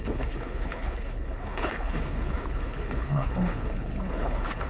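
Boat engine idling with a steady low hum under a wash of water. A few short, sharp splashes come from a hooked mahi-mahi thrashing at the surface beside the boat.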